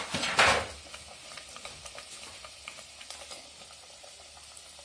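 Maida dough shell on a steel katori mould deep-frying in hot oil: a loud burst of sizzling as it goes into the oil, about half a second in, then steady crackling.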